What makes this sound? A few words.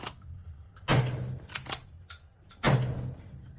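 shotgun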